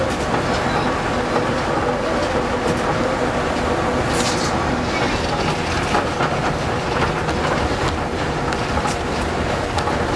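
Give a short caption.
Astram Line rubber-tyred automated guideway transit car running at speed along its concrete guideway, heard from inside at the front: a steady rumble of tyres on concrete with a steady whine over it.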